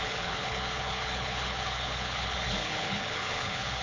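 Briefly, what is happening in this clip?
Formbot Troodon CoreXY 3D printer running its gantry and bed levelling routine: stepper motors hum as the toolhead moves between probe points.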